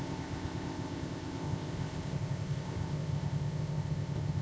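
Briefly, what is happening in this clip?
Cabin noise of a Boeing 757-200 heard from a seat over the wing, its engines idling as a steady hum with a few constant whining tones.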